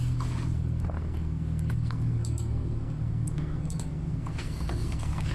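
Sparse computer keyboard keystrokes and clicks, a few at a time, over a steady low hum.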